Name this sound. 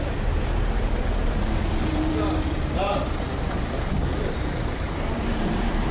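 car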